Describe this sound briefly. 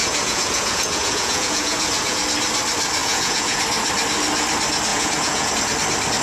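British Rail class 03 diesel shunter on the move, heard from its front running board.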